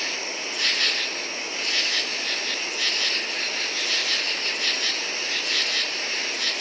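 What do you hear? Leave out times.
Dense chorus of crickets and katydids, many overlapping high-pitched pulsing trills at a steady level.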